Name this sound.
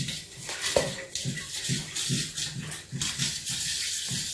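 stirring liquid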